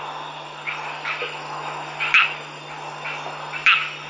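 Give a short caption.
A frog calling at night.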